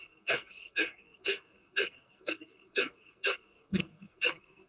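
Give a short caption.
Kapalbhati breathing.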